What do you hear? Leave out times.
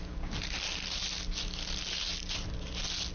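Thin, delicate paper crinkling in irregular bursts as the petals of a paper flower are lifted and pressed into shape by hand.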